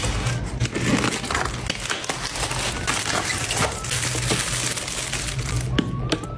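Dense crinkling and rustling of packaging being handled, with many small crackles. It stops about five and a half seconds in and gives way to a few sharp clicks.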